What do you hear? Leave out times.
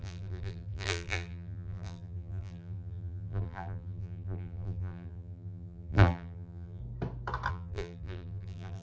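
Scattered clicks and knocks of kitchen containers being handled on a countertop, the blender jar lifted off its base and a plastic water bottle picked up.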